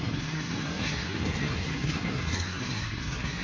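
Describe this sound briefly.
Steady outdoor background noise: an even hiss over a low rumble, with no clear bird calls.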